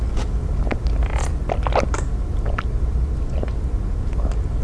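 Swallowing gulps of fresh-squeezed orange juice drunk from a plastic cup, picked up close on a lapel mic: a scatter of small wet clicks and mouth noises over a steady low hum.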